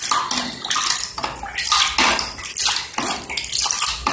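Plastic spoon stirring a watery liquid in a plastic bowl: repeated swishing and sloshing strokes, about two a second, with light scrapes of the spoon against the bowl. It is the thin hand-wash base being mixed after perfume is added.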